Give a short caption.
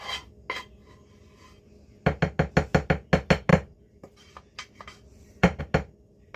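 Utensil scraping thick lemon filling out of a metal saucepan, with irregular scrapes and clinks against the pan.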